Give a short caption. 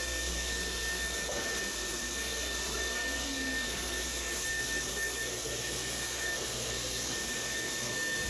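A small fan motor running with a steady whir and a constant high-pitched whine.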